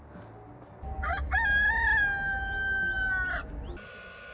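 A rooster crowing once: a few short rising notes, then one long held note that sinks slightly and cuts off. Near the end a steady machine hum starts.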